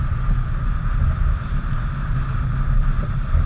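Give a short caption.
Wind buffeting the microphone in a steady low rush, over water rushing and splashing along the hull of a sailing yacht heeled hard and driving through the waves.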